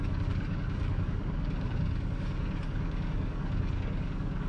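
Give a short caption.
A sailboat's auxiliary engine running steadily at low revs while the boat is manoeuvred into its slip.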